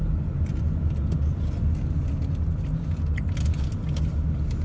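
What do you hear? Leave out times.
Road noise inside a moving car's cabin: a steady low rumble of engine and tyres, with scattered small clicks and rattles.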